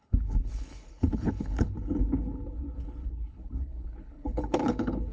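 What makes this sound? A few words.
motorcycle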